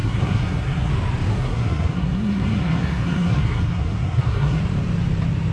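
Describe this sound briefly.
Road traffic noise with a constant heavy low rumble, as heard from a bicycle on the road.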